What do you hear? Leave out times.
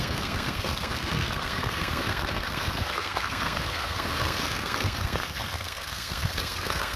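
Wind rushing steadily over the microphone, with the road and engine rumble of a moving car, heard from riding in the back of the vehicle.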